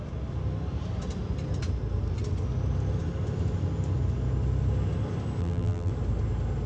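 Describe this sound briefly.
Motor vehicle traffic.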